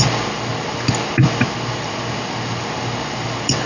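Four faint computer mouse clicks, spaced irregularly against near silence, as the analysis video is navigated to the next play.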